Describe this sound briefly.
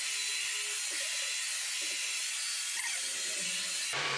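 Handheld ionic hair dryer blowing steadily.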